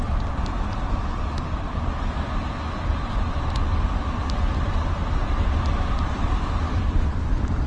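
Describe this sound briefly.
Steady drone of a coach driving at motorway speed, heard from inside the cabin: low engine and tyre rumble.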